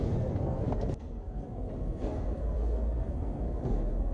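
Steady low rumbling noise, heaviest in the bass, with an abrupt break about a second in.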